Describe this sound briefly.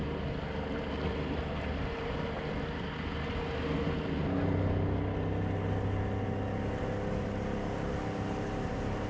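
Outboard motor of a small boat running steadily under way, a constant engine hum with the rush of water and wind.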